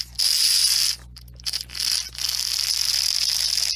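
Water sloshing and gurgling in a jug as a man drinks from it, in two swigs: a short one near the start and a longer one from about two seconds in.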